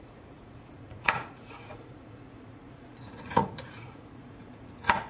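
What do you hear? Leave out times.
Kitchen knife slicing a red bell pepper on a cutting board.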